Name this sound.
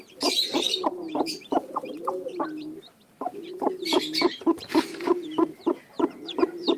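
rooster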